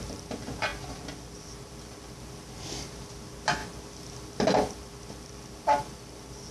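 Scattered light clicks and taps of clear plastic containers being handled on a table, about seven in all, the loudest about four and a half seconds in.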